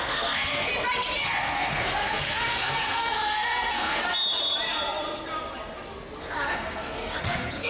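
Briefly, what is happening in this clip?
Volleyball match sounds in a gymnasium: the ball struck and bouncing on the hardwood floor, with players calling out and spectators cheering, echoing in the hall.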